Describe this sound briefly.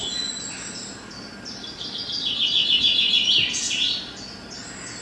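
Birds chirping and singing through a television's speaker during an outdoor nature scene, many short high calls.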